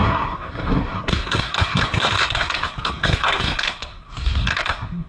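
Rapid, dense crackling and rustling clicks in two runs: a long one starting about a second in and lasting over two seconds, and a shorter one near the end.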